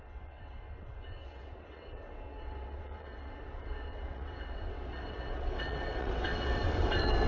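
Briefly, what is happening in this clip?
Freight train led by an EMD SD70ACu diesel locomotive approaching, its low engine rumble growing steadily louder.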